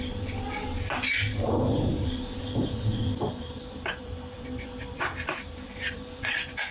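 Kitchen knife clicking and scraping against a ceramic plate as it cuts the crusts off slices of white bread: several sharp clicks, a pair about five seconds in, over a faint steady hum.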